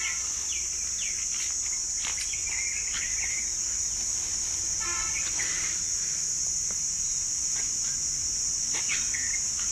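Steady, high-pitched drone of insects, with a few short bird chirps scattered through it.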